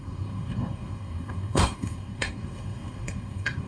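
A single sharp click a little under two seconds in, followed by a smaller click and a few faint ticks, over near silence.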